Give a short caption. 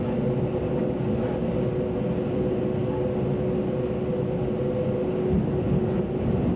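EN57 electric multiple unit heard from inside its passenger compartment while accelerating. The traction motors and gearing hum in steady tones over a dense running rumble, with occasional sharp clicks of wheels on rail joints.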